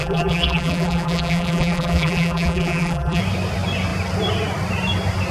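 Small birds chirping in quick, repeated short notes over a steady low drone.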